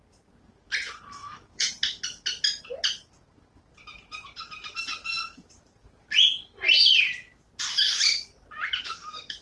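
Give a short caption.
Cockatiel singing: a string of chirps and whistled phrases with short pauses between them, some notes gliding down in pitch.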